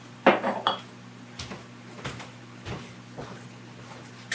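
Scattered light knocks and rustles of someone fetching a jar from a kitchen pantry: a sharp click at the start, soft footfalls about every half-second in the middle, and a container being handled near the end, over a faint steady hum.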